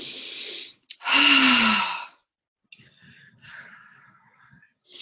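A woman taking a deep breath: a hissing inhale, then a loud sigh out that falls in pitch. Near the end she draws in a second breath.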